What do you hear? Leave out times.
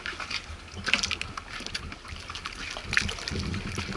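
Water lapping and sloshing against the hulls of moored boats, with irregular small splashes and clicks.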